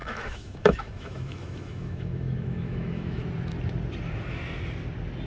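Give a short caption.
Plastic seat covers crinkling.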